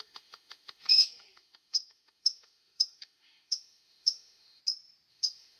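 Lovebird calling: a quick run of short, dry, clicking chirps, about eight a second, then one loud harsh squawk just after a second in, then sharp high chirps repeated evenly about twice a second.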